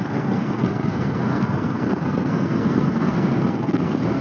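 Royal Enfield Continental GT 650's parallel-twin engine running at steady cruising speed, mixed with wind buffeting the camera microphone.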